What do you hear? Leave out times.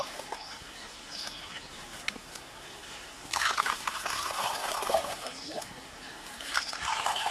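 Outdoor ambience with small birds chirping.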